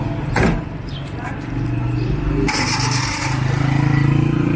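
Street traffic: a motor vehicle engine running close by and getting louder, with a sharp knock about half a second in and a short hiss around the middle.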